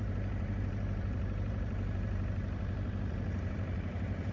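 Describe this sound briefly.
Light aircraft's piston engine and propeller droning steadily at cruise power, heard from inside the cabin.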